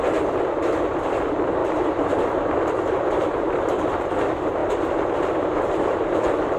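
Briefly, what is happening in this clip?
Express passenger train running at speed, heard from aboard a coach: a steady rumble of wheels on rail with a clickety-clack of rapid clicks, as it crosses a steel truss river bridge.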